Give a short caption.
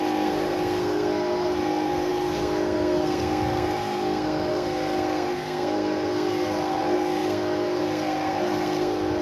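Electric knapsack sprayer's battery-driven pump motor running steadily, a constant hum made of several even tones, while it sprays insecticide.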